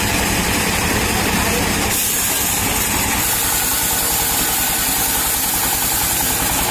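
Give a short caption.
A stationary engine running steadily, driving a sawmill band saw that is cutting a palm log, with a steady hiss over the engine's running.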